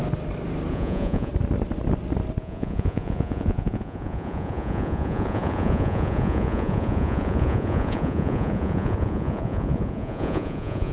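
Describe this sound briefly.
Go-kart engine running hard, heard from the driver's seat over heavy wind noise on the microphone, its pitch dipping and climbing again as the kart brakes and accelerates through the corners.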